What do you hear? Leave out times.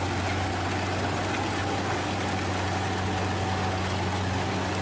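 Kubota DC70 combine harvester running steadily while it cuts rice: its diesel engine makes a constant low hum under the clatter of the cutting and threshing machinery.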